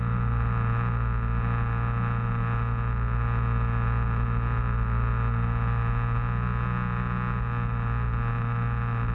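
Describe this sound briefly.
Sea-Doo personal watercraft engine running at low speed under a heavy low rumble, its pitch shifting a few times.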